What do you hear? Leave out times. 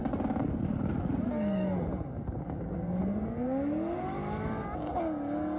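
Drag-racing vehicles launching and pulling away at full throttle.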